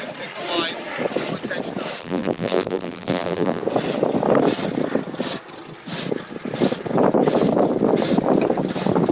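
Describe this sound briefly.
Wind on the microphone and indistinct voices of the crew aboard a sailboat under way, the noise rising and falling in uneven surges.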